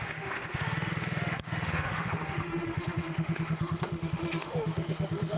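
A motorcycle engine idling close by, a rapid, even putter throughout, with one sharp click just under one and a half seconds in.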